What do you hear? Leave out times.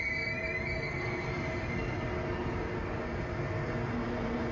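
ICE high-speed train running slowly past close by.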